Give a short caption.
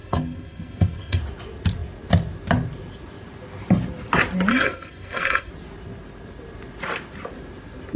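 Wooden spatula knocking and scraping against a black metal wok while diced onion is stirred in oil.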